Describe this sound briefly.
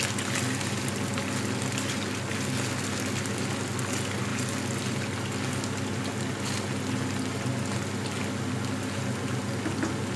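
Chicken breast pieces sizzling and crackling as they fry in oil in a non-stick pan, turned with a wooden spoon.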